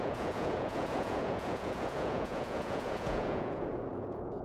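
A stock AR-15 with a mil-spec trigger firing fifteen rounds of 5.56 in quick strings, about four seconds in all. The shots come fast and crack and echo off the walls of an indoor range, then the echo dies away near the end.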